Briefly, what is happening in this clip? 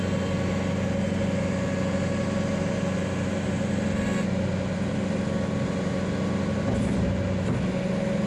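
2016 New Holland L220 skid steer's diesel engine running steadily, with a few light knocks.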